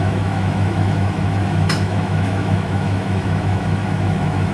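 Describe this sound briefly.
Steady low hum, like a motor or appliance running.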